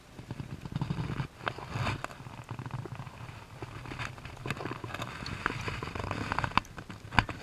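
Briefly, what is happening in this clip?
Light water splashing with irregular small knocks, taps and rustles of handling close to the microphone, as a largemouth bass is let go back into the water.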